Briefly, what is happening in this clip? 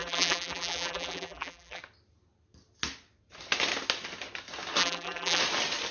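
Paper takeout bag rustling and crinkling in bursts as food containers are pulled out of it and set down on a counter, with light clicks and knocks.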